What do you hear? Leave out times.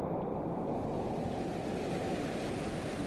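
Loud, steady rushing of river water.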